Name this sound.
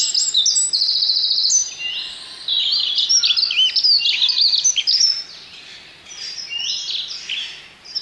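songbird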